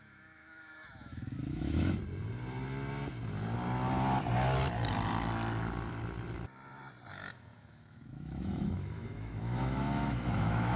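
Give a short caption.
Motorcycle engines accelerating hard in a drag run, rising in pitch as they pull away. This happens in two runs, each cut off abruptly.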